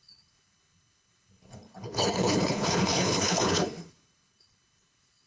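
Hand tool working old paint off a wooden door frame edge: one scraping stroke about one and a half seconds in, lasting a little over two seconds.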